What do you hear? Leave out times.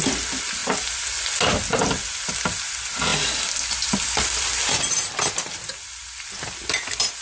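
Sliced onions sizzling as they sauté in a stainless steel skillet, a steady frying hiss. Scattered knocks and clinks of dishes and utensils being moved around sound over it.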